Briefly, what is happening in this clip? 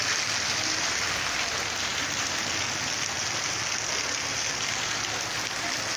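Heavy rain pouring down steadily, a dense even hiss of downpour.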